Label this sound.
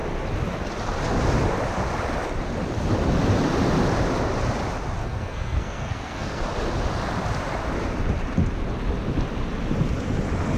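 waves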